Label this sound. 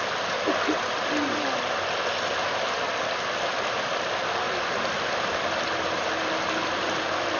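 creek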